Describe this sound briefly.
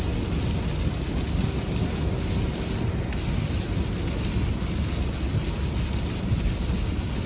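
Steady cabin noise of a car driving on a wet highway in the rain: a deep rumble of tyres and road with a hiss of spray and rain on the windshield, with faint scattered ticks of raindrops.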